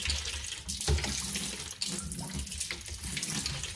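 Water from a homemade PVC hand pump's side outlet pouring and splashing into a bucket of water as the plunger is worked, with occasional low thuds.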